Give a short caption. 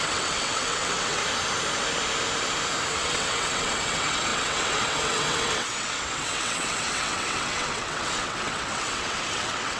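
Electric angle grinder running with its disc grinding the steel of a kukri blade: a steady high motor whine over the hiss of grinding, the pitch dipping slightly a few times as the disc bears on the metal.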